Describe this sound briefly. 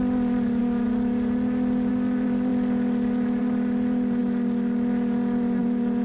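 DJI F450 quadcopter's brushless motors and propellers humming loudly and steadily, picked up by a camera mounted on the frame.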